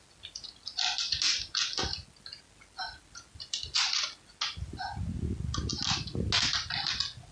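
A domestic cat crunching dry kibble: several bursts of sharp, crisp crunching clicks, with a low rumble underneath for a couple of seconds past the middle.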